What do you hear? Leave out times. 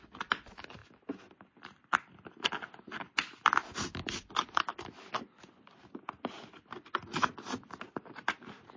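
A thin plastic card scraping and prying along the seam of an LG UltraFine 5K monitor's plastic back cover, with irregular scratching and clicking as the cover flexes against its hooks.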